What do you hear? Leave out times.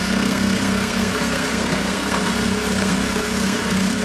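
Small model steam engine running fast and steadily: a steady mechanical hum with an even hiss of steam.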